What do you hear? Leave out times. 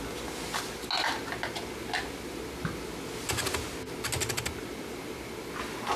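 Hard plastic clicks and clatter as the prop guards and propellers of a Syma X8W quadcopter are handled and fitted on a tabletop. The clicks come irregularly, in small clusters.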